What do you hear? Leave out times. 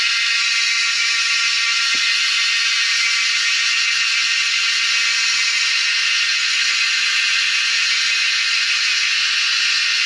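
An insect chorus makes a steady, high-pitched buzzing drone without a break or change in level.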